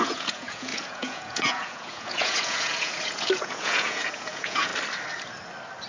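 Wooden spatula stirring a wet prawn and palm-sprout curry in a metal pot: liquid sloshing and squelching, with a few sharp knocks of the spatula against the pot, the loudest about one and a half seconds in.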